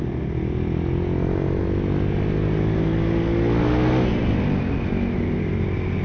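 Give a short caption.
Motorcycle engine heard from the rider's seat, accelerating with its pitch climbing.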